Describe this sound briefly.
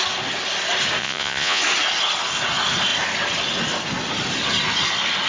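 Passenger train pulling away, a steady engine drone from its locomotive mixed with a steady hiss of noise.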